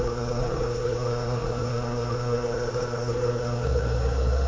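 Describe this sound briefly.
Antique Frigidaire refrigerator's compressor motor running steadily with a constant electrical hum, just after starting on a test charge of R600 butane; its current draw is still a little high but falling.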